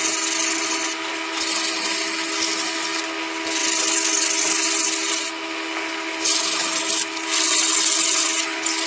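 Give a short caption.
Wooden hammer handle sanded by hand in short, uneven strokes over a steady hum.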